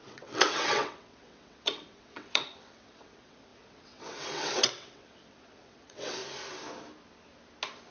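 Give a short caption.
Parts of an Evolution S355CPSL metal-cutting chop saw being handled and adjusted by hand.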